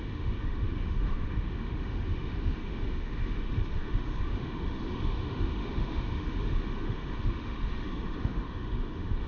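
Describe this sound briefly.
Wind buffeting the camera microphone in a steady low rumble, with breaking surf under it and a faint steady thin whine above.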